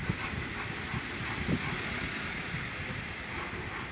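Steady rushing background noise with a low rumble, with a few faint small clicks.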